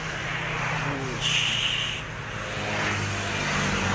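A low, steady motor hum over outdoor background noise, with a brief high-pitched sound about one and a half seconds in.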